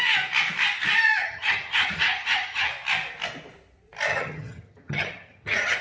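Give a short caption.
Fox gekkering.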